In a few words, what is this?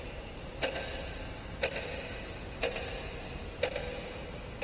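ticking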